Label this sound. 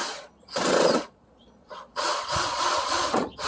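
cordless drill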